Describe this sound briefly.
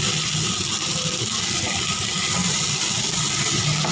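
Fish pieces in a green herb marinade sizzling steadily as they fry in oil on a hot flat tawa. A spatula scrapes and taps against the pan now and then as the pieces are turned.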